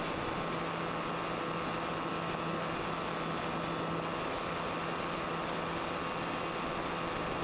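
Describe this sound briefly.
Electric motor and propeller of a Skywalker FPV model plane droning at one steady pitch in cruise, with an even rush of airflow, heard through the camera mounted on the plane.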